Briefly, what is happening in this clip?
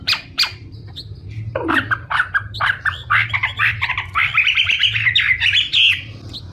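Chinese hwamei singing.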